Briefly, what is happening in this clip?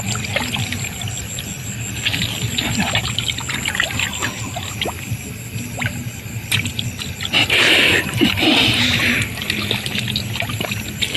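Water trickling and splashing in a shallow stream.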